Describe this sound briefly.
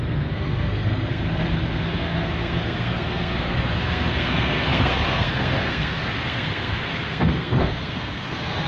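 Car driving on a wet road, heard from inside: steady road and tyre noise with wind buffeting the microphone.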